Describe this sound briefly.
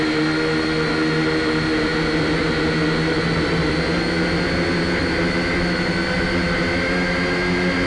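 A drone's motors and propellers whining steadily in flight, several even tones over a constant whirr.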